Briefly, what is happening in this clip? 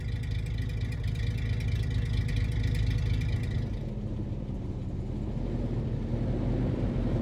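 1945 Mack NO 7.5-ton prime mover's six-cylinder gasoline engine running as the truck drives, growing louder as it draws near.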